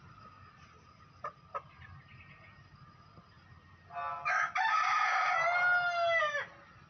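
Native chicken (ayam kampung) rooster crowing once, about four seconds in: a broken, choppy start, then a long drawn-out note that falls at the end. Two short clicks come earlier.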